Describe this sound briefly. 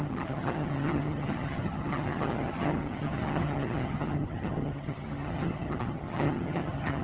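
Caterpillar hydraulic excavator running as its bucket churns snow and ice in river water, with irregular splashing and knocks of ice chunks over a steady low engine rumble.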